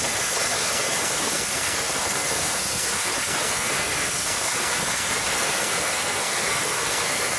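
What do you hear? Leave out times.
CNC plasma torch cutting steel plate: a loud, steady hiss of the plasma arc and air jet.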